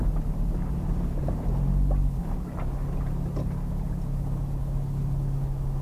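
Engine and road noise of a 4x4 heard from inside the cab while driving: a steady low drone over rumble, its pitch dropping slightly about two seconds in as the vehicle slows to turn into a car park.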